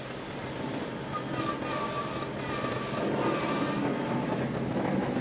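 Taxiing jet airliner: steady engine rumble with high whining tones at low taxi power, getting a little louder about halfway through.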